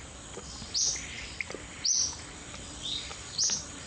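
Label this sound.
bird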